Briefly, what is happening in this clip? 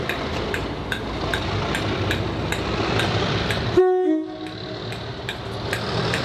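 Railway train at a station.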